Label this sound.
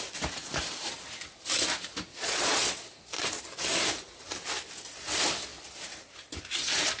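plastic bag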